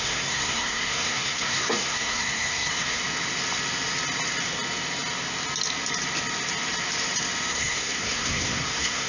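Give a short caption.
Aerosol spray paint can (Rust-Oleum enamel): first shaken.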